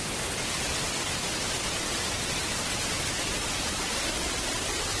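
Static hiss from an analogue television with no signal: steady, even white noise.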